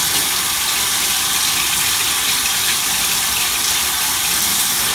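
Kitchen faucet running steadily into a stainless steel sink.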